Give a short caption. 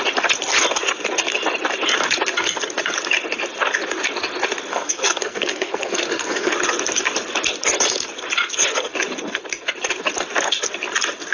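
Close-miked eating sounds of mutton curry and rice eaten by hand: chewing, mouth smacking and wet squelching of gravy-soaked rice between the fingers, a dense, continuous run of small clicks.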